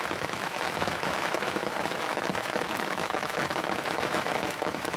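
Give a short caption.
Steady rain falling, with many close individual drops ticking on a clear plastic umbrella held just above the recorder.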